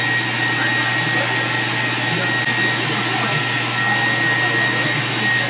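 Steady whir of a running machine, with a constant low hum under it and a faint high steady whine.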